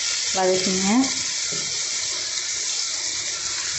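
Freshly added chopped onions frying in a hot kadai, a steady high sizzle.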